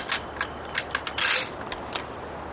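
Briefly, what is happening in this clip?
Metal parts of an AK-pattern rifle clicking and clacking as they are fitted together and the action is worked. The clicks come irregularly, sometimes in quick runs of several, over a faint steady hiss.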